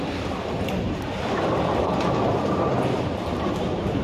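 Bowling balls rolling down the lanes, a steady low rumble, with one sharp clack near the end.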